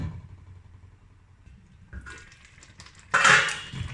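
A stainless steel pot lid knocks down onto a cooking pot at the start. After a quiet stretch it is lifted off with a short metallic clatter near the end.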